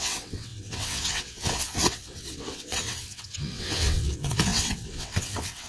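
Baseball cards being thumbed off a stack by hand, the card stock sliding and snapping against itself in faint, irregular swishes and clicks.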